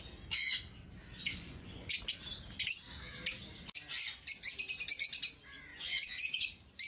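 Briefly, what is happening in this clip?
A flock of African lovebirds chattering: many shrill, rapid chirps and squawks from several birds at once, calling over each other almost without pause.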